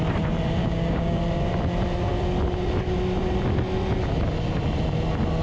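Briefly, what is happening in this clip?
Yamaha YZF-R6 inline-four motorcycle engine heard on the ride.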